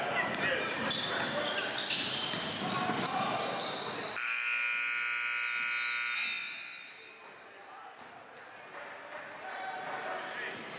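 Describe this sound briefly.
Basketball game in a gym: a ball bouncing on the hardwood and voices around the court.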